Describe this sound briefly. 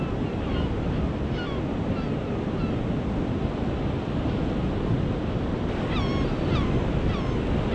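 Steady rush of surf and wind buffeting the microphone on a beach.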